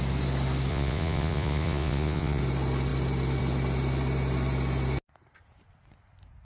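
Engine of a small red earthmoving machine running steadily, heard loud and close from the operator's seat, with a strong low hum. About four and a half seconds in it cuts off abruptly to a much quieter outdoor background of faint wind.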